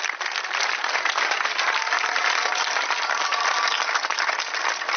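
Crowd applauding: many people clapping at once.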